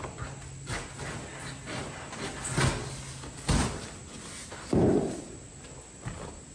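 Handling noise from unpacking a table saw from its cardboard box and packing: rustling and scattered knocks, with one loud thud about four and a half seconds in that rings briefly.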